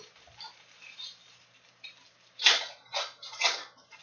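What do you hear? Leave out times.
Stiff chrome trading cards being handled and sorted: sharp clicks and snaps in quick clusters of two to four as cards are flicked through and tapped onto stacks, with a few short rustling swishes of cards sliding. A faint steady electrical hum lies underneath.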